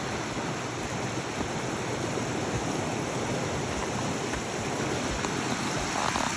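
Mountain creek water rushing steadily, cutting off suddenly near the end.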